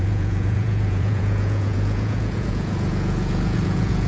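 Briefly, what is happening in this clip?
Komatsu D31P bulldozer's diesel engine running under load.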